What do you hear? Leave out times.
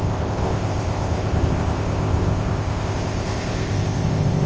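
Diesel bus engine and road noise heard from inside the moving bus.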